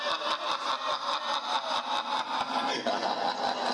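Live rock band playing: electric guitar and a drum kit, with drum hits in a fast, even beat of about five a second under a dense sustained sound.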